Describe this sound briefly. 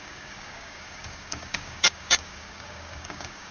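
Computer keyboard typing: irregular, scattered keystrokes.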